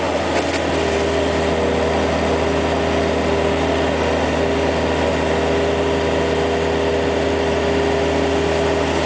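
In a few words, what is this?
excavator engine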